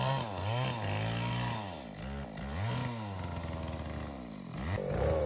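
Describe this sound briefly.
Two-stroke chainsaw cutting into a durian tree trunk, its engine pitch rising and falling over and over as the chain bites and frees in the wood.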